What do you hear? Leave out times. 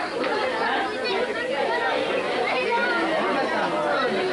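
Many people talking at once: a steady hubbub of overlapping voices with no single speaker standing out.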